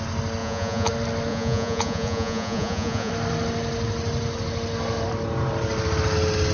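Rotax 582 two-stroke engine and propeller of a Loehle 5151 Mustang ultralight replica flying past, a steady drone whose pitch sinks slowly as it goes by.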